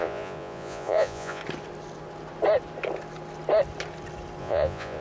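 A voice giving short, sharp calls, five in a row a little over a second apart, over a steady low hum.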